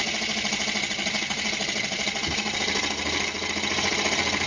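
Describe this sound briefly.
Small single-cylinder rotary-valve model steam engine (13.5 mm bore and stroke) running fast on compressed air, a steady, pretty noisy clatter that sounds more like a petrol engine than a steam engine.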